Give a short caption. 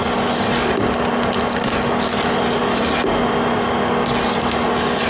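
A pot of soup being stirred as rice-flour slurry is poured in to thicken it, with soft stirring sounds and about five light knocks of the utensil against the pot over a steady hum.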